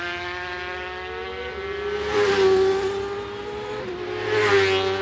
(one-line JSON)
{"title": "Jacksons Ln, Scarborough, UK - Barry Sheene Classic Races 2009 ...", "date": "2009-05-23 14:00:00", "description": "Barry Sheene Classic Races 2009 ... 400 race with 125 ... 250 ... 400 ... one point stereo mic to minidisk ...", "latitude": "54.27", "longitude": "-0.41", "altitude": "144", "timezone": "GMT+1"}